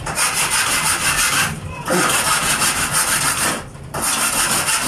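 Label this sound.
hand saw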